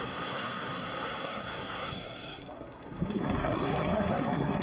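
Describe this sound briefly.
Scuba diver breathing through a regulator underwater, picked up by a GoPro in its housing.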